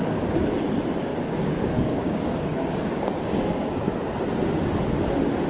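Ocean surf washing and breaking over the shore rocks: a steady, rushing wash, with wind buffeting the microphone.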